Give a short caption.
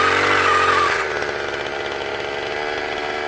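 Gas-powered ice auger engine running at high speed under load while its beveler attachment cuts the bottom edge of the ice hole.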